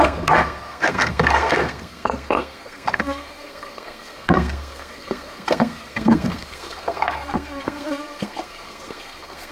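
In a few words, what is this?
hammer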